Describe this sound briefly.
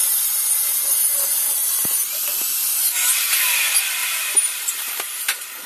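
Stick (arc) welding on steel: the electrode's arc crackling and hissing in two long runs, with shorter bursts and clicks in the quieter stretch between them.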